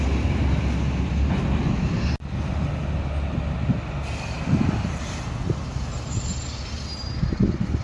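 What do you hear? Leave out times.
Heavy lorry traffic. A container-hauling truck pulls away with a deep engine rumble that fades.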